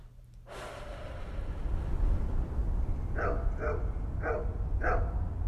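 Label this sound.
dog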